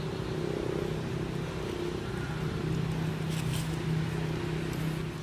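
A steady low engine hum in the background, with a brief rustle about three and a half seconds in.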